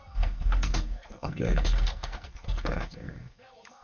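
Typing on a computer keyboard: a faint run of quick keystrokes.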